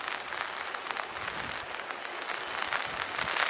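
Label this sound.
rain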